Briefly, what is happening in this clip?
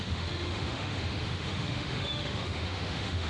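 Steady hiss of heavy rain falling on a wet street, with a low rumble of passing traffic.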